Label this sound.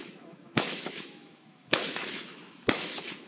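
rifle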